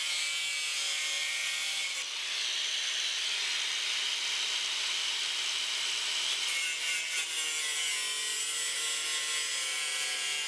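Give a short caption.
A 4.5-inch angle grinder with a thin metal-cutting wheel cutting through a Mini Cooper's steel front fender arch. It makes a steady, harsh grinding, and the motor's whine wavers in pitch as the wheel is worked along the cut.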